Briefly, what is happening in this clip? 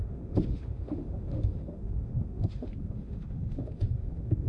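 Wind buffeting an action-camera microphone, a continuous low rumble, over water lapping against a plastic sit-on-top kayak's hull, with scattered light knocks and clicks of fishing line and tackle being handled.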